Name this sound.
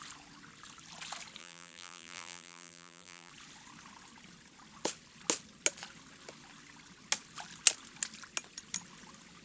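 water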